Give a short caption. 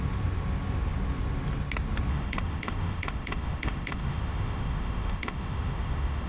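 Computer mouse button clicking.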